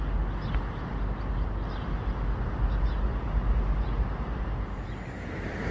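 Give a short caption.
Outdoor ambience by a stream: a steady low rumble with faint, scattered short bird chirps.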